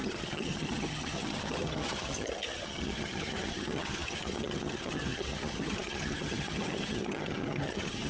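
Mountain bike being ridden over a rough trail: a steady rush of tyre noise with frequent small rattles and knocks from the bike.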